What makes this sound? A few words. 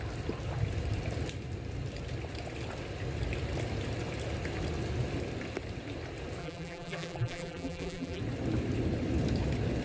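rain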